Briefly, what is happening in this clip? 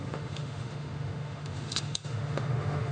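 Small hard plastic clicks as an Audi key fob's shell is handled and snapped back together.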